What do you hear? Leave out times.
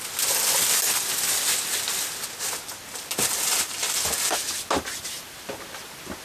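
Dry, leafy dead branches rustling and crackling as they are gathered and carried, with a few sharp snaps.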